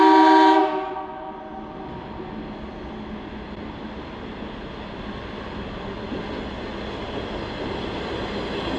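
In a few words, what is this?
train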